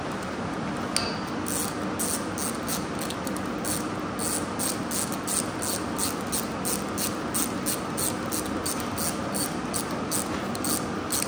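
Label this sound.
tap wrench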